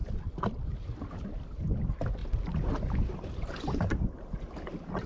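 Water slapping and lapping irregularly against the hull of a drifting Yamaha FXHO WaveRunner, with wind buffeting the microphone.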